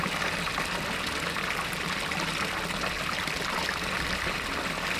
Fontaine place de la république
Sarreguemines
Place de la république